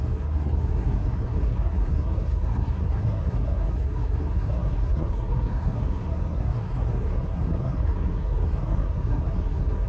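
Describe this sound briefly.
Trabant 601's two-cylinder two-stroke engine running under way, heard from inside the cabin together with road noise.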